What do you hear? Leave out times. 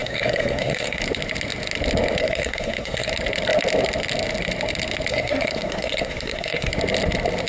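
Underwater ambience heard through a GoPro's waterproof housing: a steady, muffled wash of water with dense fine crackling and a few soft thumps.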